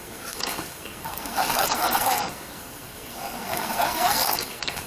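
Baitcasting fishing reel being cranked, its gears whirring faintly in three short spells a second or so long.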